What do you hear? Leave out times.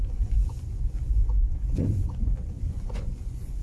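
Inside a car's cabin at low speed on a wet road: a steady low engine and tyre rumble.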